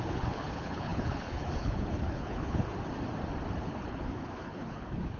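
Sea waves breaking and washing over shoreline rocks, with gusty wind rumbling on the microphone.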